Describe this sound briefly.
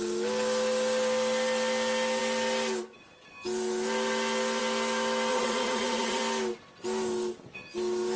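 A 1909 steam locomotive's whistle, blown from the cab, sounding a chord of several tones in two long blasts, a short one and a long one: the grade-crossing signal. A steady steam hiss fills the time before and after the whistle.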